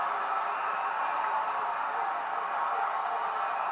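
Steady low hiss of room and microphone noise with no voices and no distinct events.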